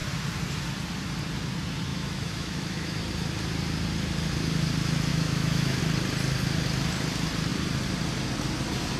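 Steady low background rumble with a hiss above it, swelling slightly about halfway through.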